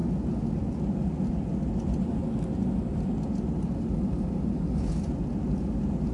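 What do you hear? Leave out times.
Airbus A320-200 on its takeoff roll, heard inside the cabin from a window seat over the wing: the engines run steadily at takeoff power under a deep rumble of the wheels on the runway.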